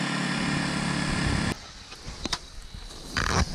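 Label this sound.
vehicle engine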